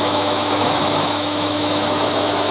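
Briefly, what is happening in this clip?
1987 Electrolux Z2020 cylinder vacuum cleaner starting up at its maximum power setting and running steadily.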